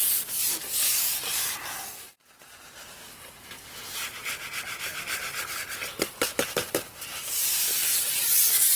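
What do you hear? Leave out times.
Carbon fishing pole being handled and slid out over the bank, a rough rubbing, scraping noise, broken by a sudden cut. Later comes a quick run of sharp clicks and knocks at the pole tip as the bait is put in at the margin.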